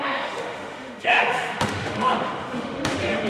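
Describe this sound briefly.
A basketball bouncing and thudding on a hardwood gym floor during a children's game, with scattered impacts and echoing voices of kids and adults calling out across the court.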